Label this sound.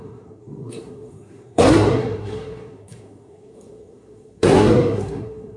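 knock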